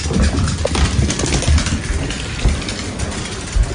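Small dogs' claws clicking and pattering on hardwood and tile floors as they trot along, over irregular low thumps of footsteps and movement.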